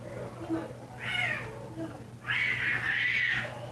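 A cat meowing: a short call about a second in, then a longer, louder call from about two and a half seconds, over a steady low hum.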